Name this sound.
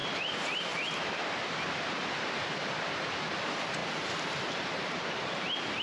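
songbird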